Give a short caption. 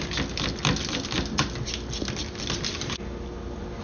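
A run of small scattered clicks.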